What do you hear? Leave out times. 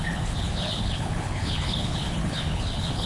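Small birds chirping in rapid, repeated short notes, over a faint steady low hum.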